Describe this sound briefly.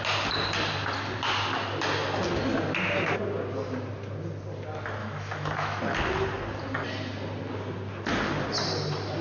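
Table tennis rallies: the celluloid ball clicking off rubber bats and ringing off the table in quick, irregular back-and-forth strokes.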